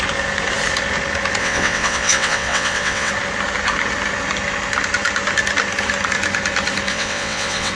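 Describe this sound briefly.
Model DB Class 111 electric locomotive running on model railway track: a faint motor and gear whine with irregular clicking of the wheels over rail joints and points.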